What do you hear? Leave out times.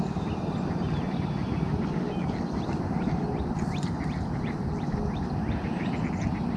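Steady low rumble of outdoor background noise.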